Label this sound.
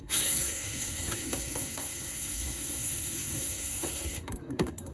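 electric screwdriver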